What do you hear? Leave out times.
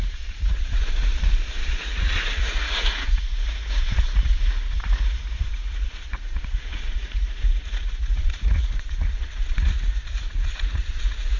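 Wind buffeting the microphone in low thumps over the steady hiss and scrape of a snowboard sliding on packed snow; the scraping swells several times.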